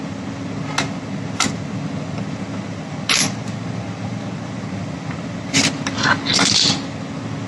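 Small metal starter-motor parts clicking and clinking as they are handled: two sharp clicks, a bright clink about three seconds in, then a quick cluster of clinks near the end.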